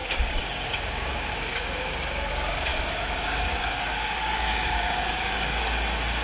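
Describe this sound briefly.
Go-kart engine running at speed, its pitch climbing slowly and falling back again and again as the kart accelerates and lifts for corners.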